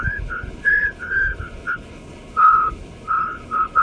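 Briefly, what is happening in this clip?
A person whistling a slow tune: single clear notes rising and falling in short phrases, with brief pauses between them.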